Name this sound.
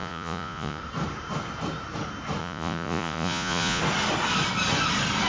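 steam locomotive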